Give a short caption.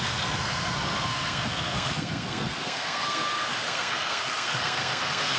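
Super Puma helicopter running on the ground, rotors turning.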